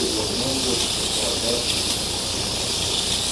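HO slot cars running on the oval track: a steady high hiss, with faint voices in the background.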